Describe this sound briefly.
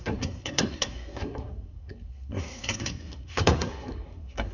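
Scattered light clicks and knocks of an open-end wrench on the metal fuel shutoff solenoid of a small-engine carburetor's float bowl as it is fitted and tightened.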